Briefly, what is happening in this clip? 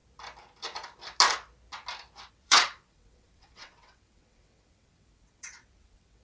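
Small plastic clicks and crinkly taps from miniature Sylvanian Families toy food pieces being handled, set down on toy plates and picked out of a clear plastic packaging tray. The clicks come in a quick cluster.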